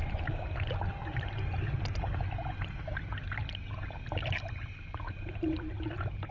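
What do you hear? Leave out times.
River current rushing and gurgling over a submerged camera, with a steady low rumble and scattered small clicks and knocks.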